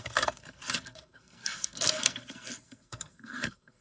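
Carved bead necklace being handled, its beads clicking and clattering against one another in irregular little bursts.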